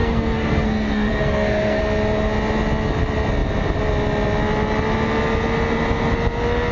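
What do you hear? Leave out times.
Ducati Diavel's V-twin engine under way on the road, heard from the bike itself over heavy wind rush.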